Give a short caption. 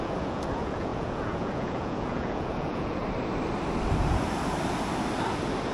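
Steady rushing noise of river water, with wind buffeting the microphone.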